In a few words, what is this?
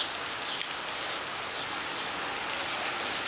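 rain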